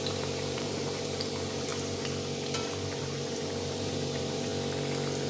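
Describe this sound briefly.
Banana-flower lentil vadas deep-frying in hot oil: a steady sizzle with scattered small pops and clicks, over a low steady hum.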